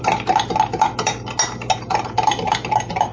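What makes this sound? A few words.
spoon stirring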